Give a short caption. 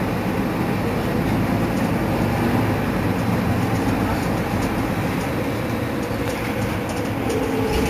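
Mercedes-Benz Citaro C2 city bus idling at a stop, a steady engine rumble.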